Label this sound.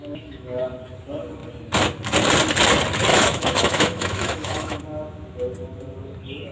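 spoon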